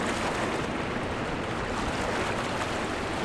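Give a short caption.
Steady rushing noise of wind and river water, with low rough buffeting on the microphone.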